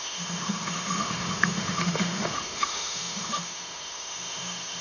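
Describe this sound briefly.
Scuba diver breathing through a regulator, heard underwater.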